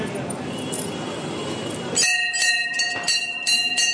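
A murmur of many voices, then a little past halfway a metal temple bell rung over and over, about three strikes a second, its clear tones ringing on between strikes.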